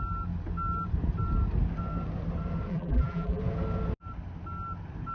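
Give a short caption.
Diesel engine of a Komatsu D31 bulldozer running.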